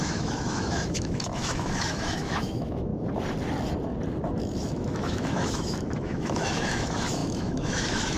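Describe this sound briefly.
Steady wind rushing over the microphone with the sea around a kayak.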